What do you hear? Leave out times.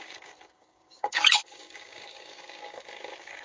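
Toothbrush bristles scrubbing across a laptop keyboard's keys.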